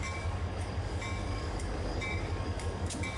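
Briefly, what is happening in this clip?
Diesel locomotives, led by Southern SD40 3170 with its EMD 16-cylinder two-stroke engine, approaching and passing at low speed with a steady deep engine rumble and wheels on the rails.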